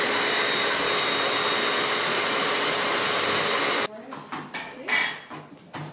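Electric sewing machine running steadily at speed, stitching fabric; the loud, even clatter cuts off suddenly after about four seconds. Quieter scattered clicks and knocks follow.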